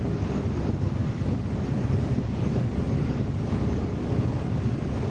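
Steady rush of a boat under way at sea: wind buffeting the microphone and water rushing past the hull, over a low drone.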